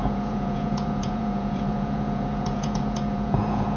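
Scattered light clicks from a computer mouse and keyboard: two about a second in, then a quick run of four near three seconds, followed by a soft thump. A steady electrical hum runs underneath.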